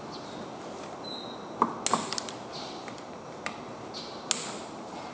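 Short, sharp metallic clicks and taps as a T-handle driver works the small 5 mm bolts on an aluminium transmission valve body: a quick cluster of clicks about one and a half seconds in, then two more single clicks later.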